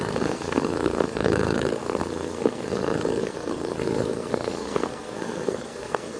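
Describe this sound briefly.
Domestic cat purring steadily close to the microphone.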